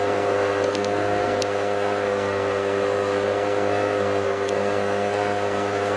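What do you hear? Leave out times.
Motorboat engine running steadily at an even pitch as the boat travels upriver.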